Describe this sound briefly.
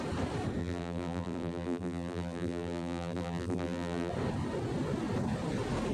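Steady mechanical rumble of a hydraulic log grapple crane working, mixed with the running noise of rail wagons.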